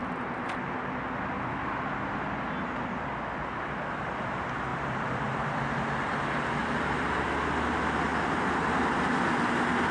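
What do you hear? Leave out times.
Scania R580 timber truck with a loaded log trailer driving past, its V8 diesel running.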